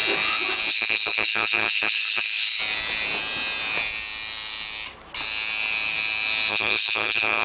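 Electric tattoo machine buzzing steadily as it inks an outline into skin. The buzz cuts out briefly about four and a half seconds in, then resumes.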